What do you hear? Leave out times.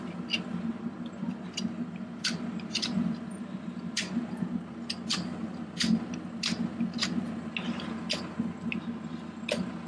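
Irregular clicks and scrapes of hoof work over a steady low hum.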